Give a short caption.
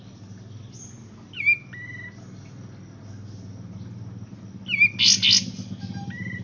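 Olive-winged bulbul (kapas tembak) calling.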